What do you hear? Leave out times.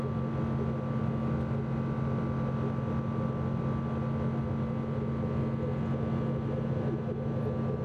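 Steady cabin drone of a Boeing 777-200ER in flight, heard from a window seat beside the wing: the Rolls-Royce Trent engines' low hum with a few steady tones over an even rush of air.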